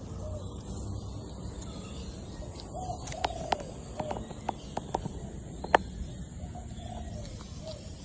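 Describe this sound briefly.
Handling noise on a phone's microphone as a monkey holds and fumbles the phone: rubbing with several sharp knocks.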